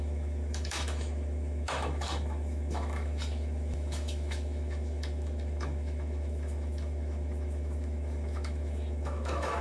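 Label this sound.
belt clamp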